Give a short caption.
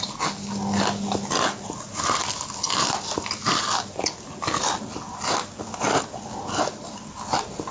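Close-up chewing of something frozen and icy.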